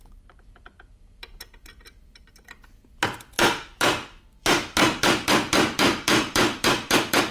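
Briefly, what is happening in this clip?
Hammer striking a pin punch to drive the 3/16-inch dowel out of a shift fork in a T5 five-speed transmission's top cover.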